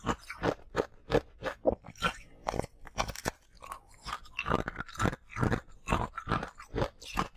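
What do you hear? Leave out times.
Ice coated in green powder being chewed.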